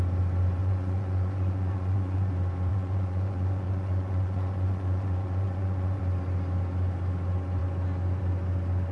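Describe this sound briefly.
River cruise boat's engine running steadily under way: a loud, even low drone with several steady tones above it.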